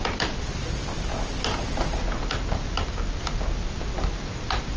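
A screwdriver turning the little Phillips screws back into the side of a laptop's plastic screen frame makes sharp, irregular clicks. Three come in quick succession at the start, then single clicks follow every half second to a second.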